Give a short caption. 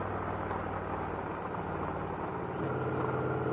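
Victory Cross Roads motorcycle's V-twin engine running at a steady cruising pace.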